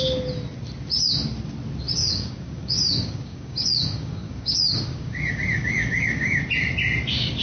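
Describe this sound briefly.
Northern mockingbird singing: a long string of varied phrases, each repeated several times in quick succession before switching to a new one.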